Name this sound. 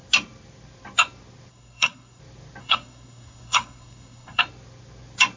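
ticking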